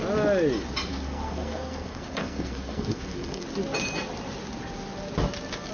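Thin slices of meat sizzling steadily on a hot steel teppanyaki griddle, with a few sharp clicks of metal spatulas against the steel.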